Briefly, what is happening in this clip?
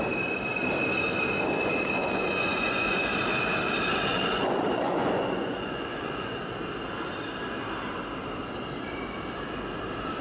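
R160 subway train pulling out of a station.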